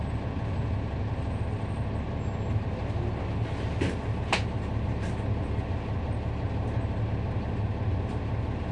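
NABI 40-SFW transit bus with a Cummins ISL9 inline-six diesel running steadily with a low drone. Two sharp clicks come about halfway through.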